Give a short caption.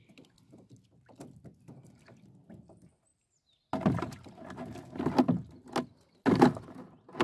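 Wire-mesh fish trap being handled in a small boat.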